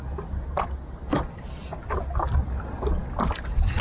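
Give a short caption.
Small waves lapping against a kayak's hull, with scattered short sharp knocks.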